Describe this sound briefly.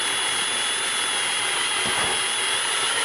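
Power drill with an 11/64-inch twist bit boring a pilot hole through a ski's topsheet into its core. It is started in a few short bursts.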